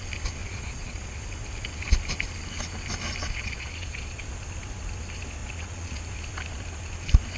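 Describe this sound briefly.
Bicycle rolling along a gravel road: a steady low rumble from the tyres and frame, with a few sharp clicks and knocks as it jolts over the stones.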